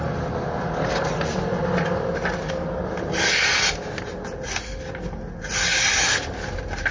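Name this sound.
knife cutting paper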